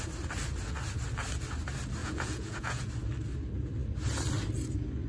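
Hand turning the handwheel of an old main water shutoff valve open, with faint rubbing and ticking from the stiff handle over a steady low rumble.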